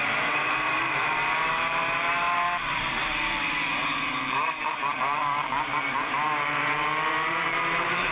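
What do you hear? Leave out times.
Suzuki AX100 two-stroke single-cylinder race motorcycles at full throttle, the nearest engine's pitch climbing and dropping again and again through gear changes.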